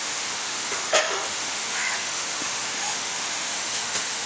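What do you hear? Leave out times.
Heavy rain pouring down in a steady, dense hiss.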